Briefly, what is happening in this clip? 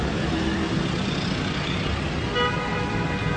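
Busy road traffic with engines running and vehicle horns honking.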